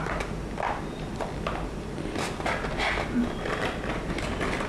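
Folded paper rustling and crinkling softly as the pleated ends of a paper balloon are gathered and a rubber band is wound around them. Scattered light clicks and short rustles rather than a steady sound.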